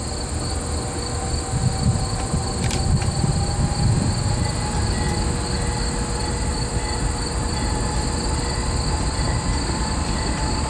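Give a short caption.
Insects chirring steadily in a high, pulsing drone, over the low rumble of distant GE C40-8 diesel locomotives approaching.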